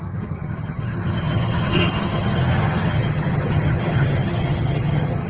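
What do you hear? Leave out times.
An engine passing by.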